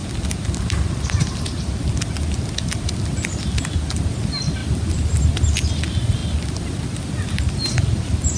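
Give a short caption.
A grey squirrel eating bird seed close to the microphone: many sharp little clicks and cracks as it picks and chews the seeds. Short, high chirps of small birds come now and then in the background.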